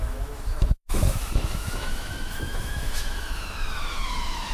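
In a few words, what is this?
siren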